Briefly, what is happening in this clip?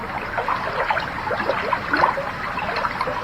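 A shallow creek running over a stony bed in a faint, steady babble, dotted with many small irregular plinks and splashes.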